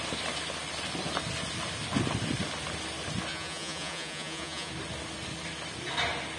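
Steady hiss and hum of distant construction machinery, with a faint steady tone joining in about three and a half seconds in and a couple of soft swells.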